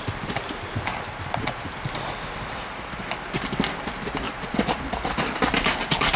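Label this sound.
horse hooves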